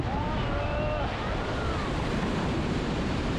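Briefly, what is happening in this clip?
Heavy storm surf breaking and washing up the beach, with strong wind buffeting the microphone.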